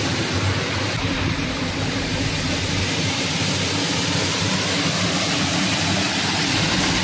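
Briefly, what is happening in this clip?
Waterfall rushing: a steady hiss of falling water.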